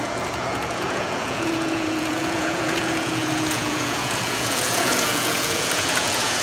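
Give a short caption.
N-scale Sounder commuter train model running past close by.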